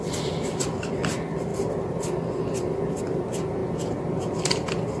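Pokémon trading cards being handled and slid against one another in the hands: a soft, irregular run of flicks and rustles.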